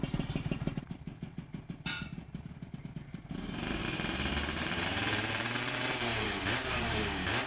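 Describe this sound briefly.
Yamaha F1ZR two-stroke moped engine on its stand, revved again and again by hand through an aftermarket exhaust, its pitch rising and falling with each blip of the throttle.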